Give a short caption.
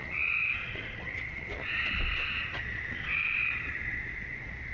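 A chorus of frogs calling at a pond.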